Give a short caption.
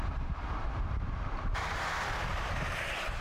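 Wind rumbling on the microphone over the road noise of a moving car.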